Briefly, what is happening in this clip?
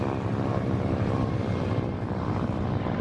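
Kamov Ka-26 coaxial-rotor helicopter in display flight, its two radial piston engines and twin rotors running loud and steady. The engine tone rises and falls as the helicopter turns and passes.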